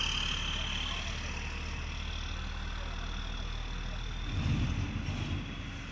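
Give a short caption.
Locatelli Grill 830 mobile crane's diesel engine idling steadily.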